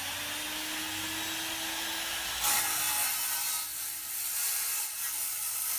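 Bosch circular saw with a carbide-tipped blade running at full speed, plunged slowly into an aluminium window frame's nailing fin. It runs with a steady whine at first, then gets louder and noisier about two and a half seconds in as the blade bites into the fin, and keeps cutting.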